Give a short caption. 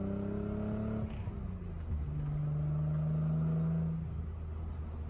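Nissan 300ZX's 3.0-litre V6 heard from inside the cabin, pulling away through the gears.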